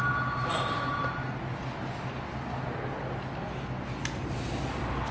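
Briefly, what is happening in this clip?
Tire-shop work noise.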